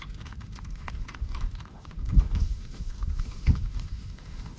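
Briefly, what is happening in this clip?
Charcoal grill: scattered, irregular clicks and knocks over a faint hiss, with an uneven low rumble underneath.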